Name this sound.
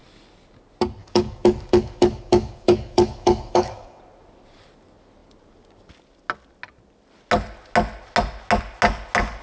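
wood chopping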